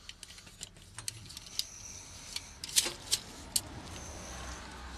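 Scattered light clicks and metallic rattles of a steel tape measure being pulled out and handled against a tractor PTO shaft, over a low steady rumble.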